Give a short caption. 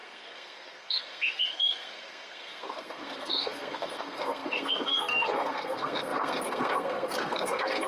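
Farm steam tractor chugging and clanking as it approaches.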